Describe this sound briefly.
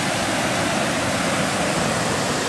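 Water pouring over a low river weir: a steady, full rushing.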